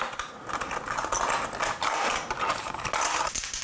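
Crinkling and crackling of a plastic lure package being opened. Near the end, a Quake Thud 70 lipless crankbait is shaken and its single knocker clacks rapidly.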